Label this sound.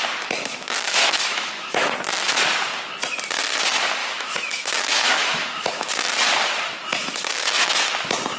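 firework cake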